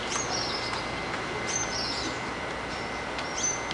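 A bird calling the same short, high phrase three times, about every one and a half seconds: a sharp rising note followed by a buzzy trill. Under it runs a faint steady hiss with a thin, steady high tone.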